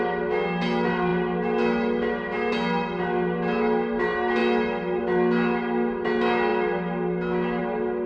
Vingst, Köln, Deutschland - Glocken von Sankt Theodor / Bells of St. Theodor
Das Ende des Läutens der Glocken von Sankt Theodor vor dem Silvestergottesdienst.
The end of the ringing of the bells of St. Theodor before New Year's Eve service.